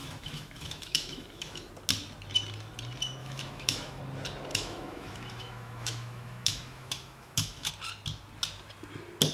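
Rubber brayer rolling acrylic paint across a gelli plate: the tacky paint gives irregular sticky clicks and crackles as the roller passes back and forth, with a faint low hum in the middle of the rolling.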